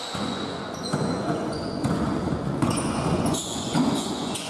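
Basketball game on an indoor court: the ball bounces on the hard floor about once a second, with short high-pitched sneaker squeaks in between, in a hall with some echo.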